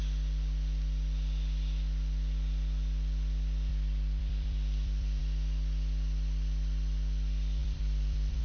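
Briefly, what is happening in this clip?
Steady electrical mains hum with its overtones.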